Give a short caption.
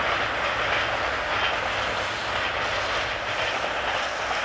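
Freight train of tank wagons rolling past over jointed track and points.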